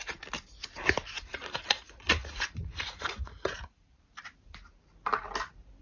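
A small cardboard cosmetics box being opened by hand: a quick run of scratchy paper rustling and tearing for about four seconds, then a few brief handling sounds as the lip tint is taken out.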